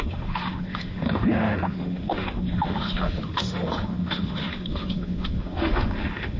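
A small fishing boat on the water: scattered short clicks and knocks over a steady low hum.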